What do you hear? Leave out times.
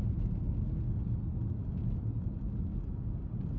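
Road and tyre noise inside a moving car's cabin: a steady low rumble, with a few brief knocks scattered through it.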